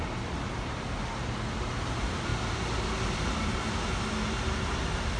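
Steady city traffic noise: an even hum with a low rumble and no distinct events.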